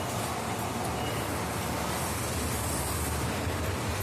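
MTR M-Train heard from inside the passenger car while it runs: a steady, deep rumble of wheels on rail and running gear with a hiss of air over it. It grows a little louder about two seconds in.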